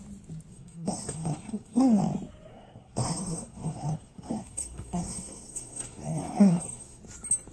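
Pug making short grunts and whines in repeated bursts, a few rising and falling in pitch, as drops are put into its ear and the ear is rubbed.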